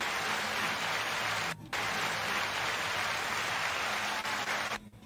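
A steady hiss of noise, broken twice by brief dropouts and stopping shortly before the end.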